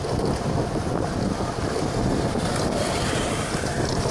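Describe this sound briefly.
Wind rushing over a bicycle-mounted camera's microphone while riding, with tyre and road noise and occasional clicks and knocks from the bike.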